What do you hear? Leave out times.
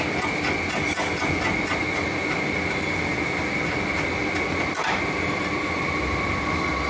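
Hand screwdriver turning a screw to fasten a sheet-metal bracket onto a machine's steel housing.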